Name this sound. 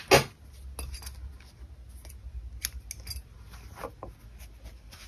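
scissors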